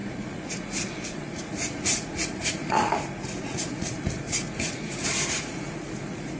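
Hands kneading and rubbing a floury bread dough on a countertop: a run of soft, short scuffing strokes, with one sharp knock about two and a half seconds in.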